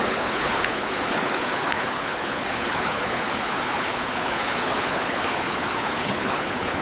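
Steady hiss of wind on the microphone over the low running sound of a distant four-section 2TE116 diesel locomotive consist, with a couple of faint ticks.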